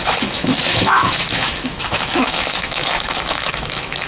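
Bichon puppy chewing and mouthing a crinkly fabric toy: soft, irregular crinkling and rustling with small clicks.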